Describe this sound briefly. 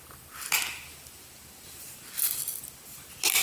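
Small plastic containers being handled and opened, and sequins tipped into a glass dish: irregular clicks, taps and rustles.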